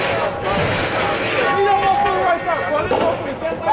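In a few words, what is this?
plastic tent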